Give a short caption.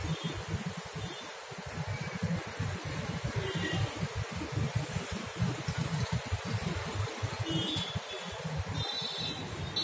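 Street traffic background.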